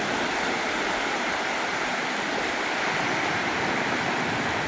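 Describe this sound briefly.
Sea waves washing onto a beach: a steady, unbroken rush of surf.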